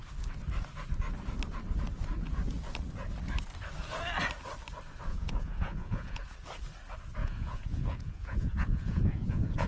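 A dog panting hard close to the microphone, over a low rumble.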